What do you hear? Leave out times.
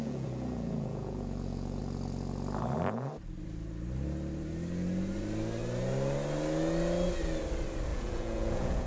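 Jeep Wrangler JKU's 3.6-litre V6 through a Pypes high-clearance cat-back exhaust.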